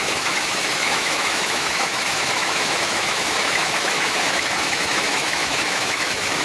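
Hailstorm: a dense, steady patter of hailstones falling onto the ground and surrounding surfaces.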